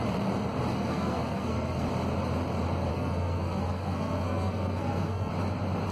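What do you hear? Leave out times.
Scania DC9 five-cylinder diesel of a Scania K230UB city bus pulling steadily uphill, heard from inside the cabin, the bus in the run-down state the uploader calls typical of this fleet.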